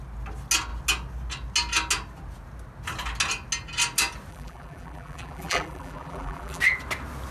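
Irregular light metallic clicks and taps as the two-part V-mount intercooler bracket is handled and test-fitted against the radiator support, with one sharper knock a little before the six-second mark and a brief ringing tick about a second later.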